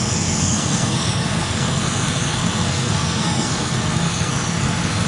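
Hot air rework station blowing a steady hiss of hot air over a newly placed Thunderbolt controller chip, reflowing its solder so the chip settles onto its pads.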